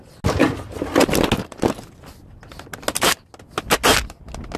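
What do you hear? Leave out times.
Hard plastic housing and parts of an LG dehumidifier knocking, clicking and scraping as it is taken apart by hand. The sharp knocks come at irregular intervals, with scraping in between.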